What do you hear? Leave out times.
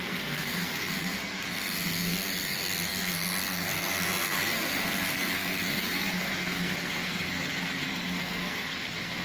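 Electric model trains running on a tabletop layout: a steady whirring hum of small motors and rolling wheels on the track.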